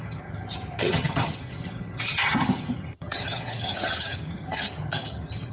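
Metal spatula scraping and tapping against a metal kadai while stirring a little oil and whole spices: a run of short scrapes and knocks, the sharpest about halfway through.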